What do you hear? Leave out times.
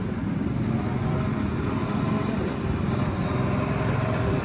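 Go-kart engines running.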